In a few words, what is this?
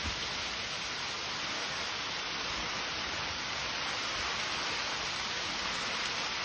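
thunderstorm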